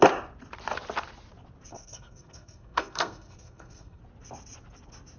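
Paperback books being handled and set down on stacks, with a few sharp knocks. In between come short bursts of a pen scratching as copies are signed one after another.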